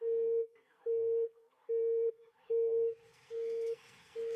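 Telephone busy signal: one steady tone beeping on and off evenly, about six beeps, with faint crackle on the line between them. About three seconds in, a steady hiss comes in under it and the beeps go on a little quieter.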